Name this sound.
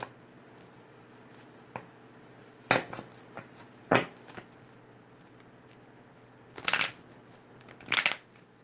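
playing cards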